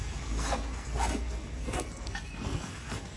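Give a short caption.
A low rumble under irregular rustles and light knocks, the sound of things being handled and packed.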